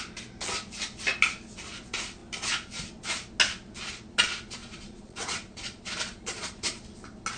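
Metal spoon stirring an oily seasoning marinade in a small bowl, scraping against the bowl in quick repeated strokes, about three a second.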